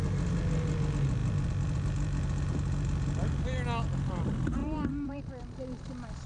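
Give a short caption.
Snowmobile engine idling steadily.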